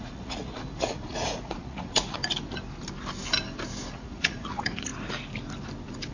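Two people eating noodle soup: chewing and slurping noodles, with scattered sharp clicks of chopsticks and spoons against bowls.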